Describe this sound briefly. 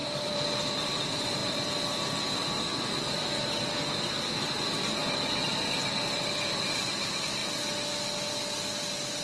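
Double-layer stretch film machine running: a steady mechanical drone with a constant high whine and a lower hum, and a few short sharp clicks or knocks along the way.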